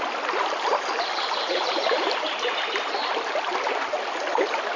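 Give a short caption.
Shallow woodland stream running steadily over stones and leaf litter, a continuous babble and trickle of water.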